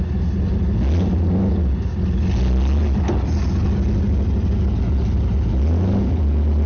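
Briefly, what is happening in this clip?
LS1 V8 engine running loud and close.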